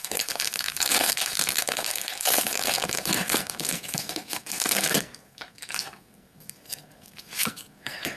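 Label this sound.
foil wrapper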